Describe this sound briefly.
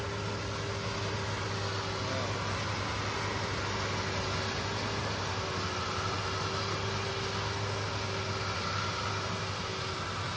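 Bimo rice combine harvester running steadily as it works the paddy, a constant engine hum with a steady whine over it.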